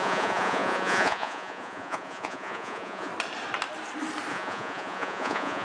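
Ice hockey play on a rink: skates scraping the ice and sharp clacks of sticks and puck, over crowd chatter that drops off about one and a half seconds in.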